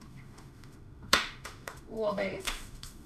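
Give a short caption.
Upper Deck hockey card pack wrappers being torn open and crinkled by hand, in irregular bursts of crackling with short pauses between them, along with the cards being handled.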